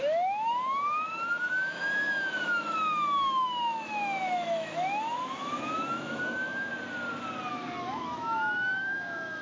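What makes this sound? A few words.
siren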